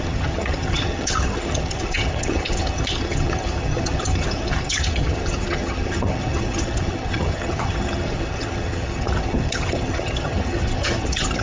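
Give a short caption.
Close-up eating sounds of fufu and soup eaten by hand: scattered wet mouth smacks, chewing and small clicks, irregular and soft, over a steady low hum.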